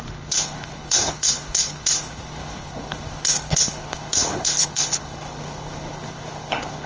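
Gas range's electric spark igniter clicking about three times a second as the burner knobs are turned on, in three runs of sharp clicks while the burners light.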